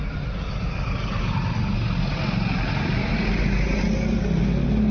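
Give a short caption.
Road traffic passing close by.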